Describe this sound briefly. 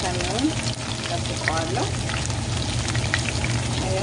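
Chopped food sizzling as it fries in a nonstick frying pan while it is stirred with a silicone spatula.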